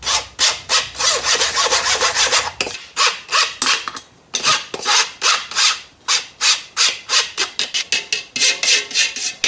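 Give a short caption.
Metal spoon scraping flour and ground hojicha through a fine stainless-steel mesh sieve in quick repeated strokes, broken by a few short pauses.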